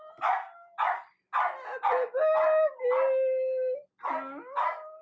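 A woman crying with emotion: short sobbing gasps broken by drawn-out wails, one of them about a second long.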